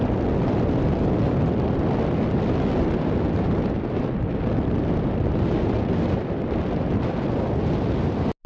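Strong wind buffeting the microphone on the deck of a sailing ship under sail, a loud, steady rumbling rush. The sound cuts out for an instant near the end.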